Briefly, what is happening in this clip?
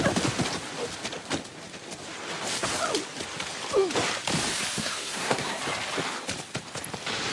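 Rocks thrown at a person, landing in a rapid, irregular run of thuds and clatters, with short cries and gasps between the hits over a steady hiss.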